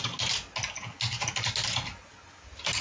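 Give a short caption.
Typing on a computer keyboard: runs of quick keystrokes broken by short pauses.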